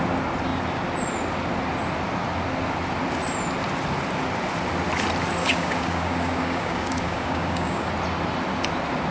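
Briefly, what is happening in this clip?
Outdoor ambience: a steady low hum that fades in and out.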